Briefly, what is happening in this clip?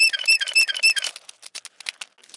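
Sheet-metal screws squeaking in short bursts as they are backed out of a clothes dryer's steel back panel, amid many small clicks and ticks.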